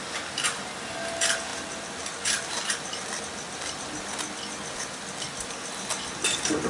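Cat licking and mouthing a paper catnip sachet: faint, irregular clicks and rustles.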